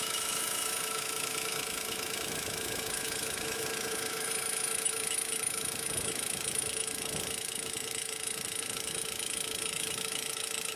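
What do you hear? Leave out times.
Rhino GDP-30 gas-powered post driver running at full throttle, its hammer rapidly pounding a steel T-post into the ground.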